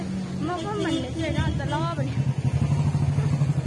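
A motorcycle engine running as it passes close by, its steady hum growing louder through the second half.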